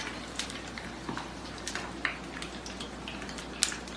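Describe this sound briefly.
Frozen potato smileys frying in hot oil in a small kadai.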